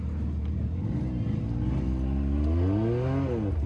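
Off-road vehicle engine running at idle, then revved up and back down once near the end.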